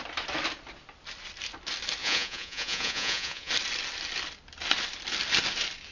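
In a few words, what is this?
plastic bag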